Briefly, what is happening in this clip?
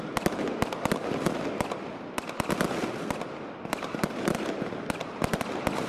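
Fireworks finale going off without pause: dense, overlapping bangs and crackling from aerial shells and comet effects.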